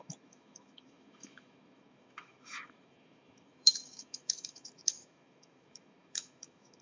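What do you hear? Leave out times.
Small metal pocketknife parts clicking and tapping as a folding knife is put back together by hand: bearing washers, blade and handle side being fitted onto the pivot. The clicks come scattered.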